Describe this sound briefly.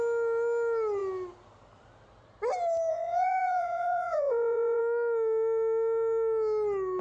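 Alaskan Malamute howling long and loud in two drawn-out howls.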